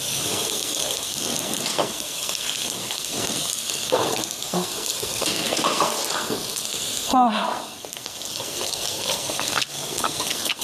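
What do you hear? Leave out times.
Chadol fried rice (rice with thinly sliced beef brisket) sizzling and crackling in a hot stone pan on a tabletop burner, a steady hiss with many small pops as the rice crusts into nurungji on the bottom.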